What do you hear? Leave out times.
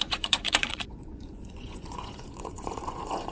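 Hot water poured from a glass jug into a glass mug of instant sakura latte powder, after a brief run of rapid small clicks.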